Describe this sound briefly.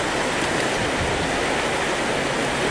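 Steady rushing of a river.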